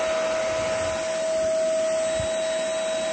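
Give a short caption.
Handheld UV-lamp vacuum cleaner running steadily, a constant motor whine over the rush of air.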